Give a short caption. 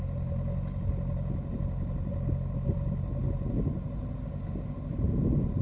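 Diesel engines of a JCB backhoe loader and a lorry running steadily.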